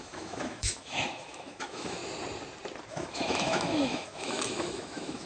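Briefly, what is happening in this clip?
Side cutters snipping the tails off plastic zip ties, about ten sharp snaps spaced irregularly, with rustling and handling of plastic-coated wire mesh in between.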